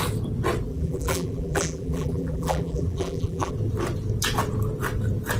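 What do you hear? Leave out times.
Close-miked chewing of papaya salad and noodles: soft, irregular wet mouth clicks and crunches.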